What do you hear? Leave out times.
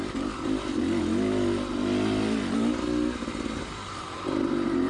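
Dirt bike engine running under load on rough singletrack.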